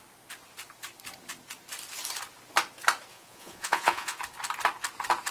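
Frozen chocolate squares being pushed out of a flexible ice-cube tray by pressing on the backs of its cells, with an irregular run of sharp clicks and taps as the pieces pop free and drop onto a plastic tray. The clicks are sparse at first and come thick and loud from about two and a half seconds in.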